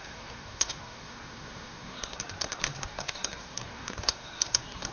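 Typing on a computer keyboard: quick runs of key clicks in uneven bursts with short pauses between them.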